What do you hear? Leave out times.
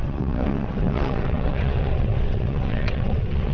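Wind buffeting an action camera's microphone in a steady low rumble, with scattered knocks and rattles.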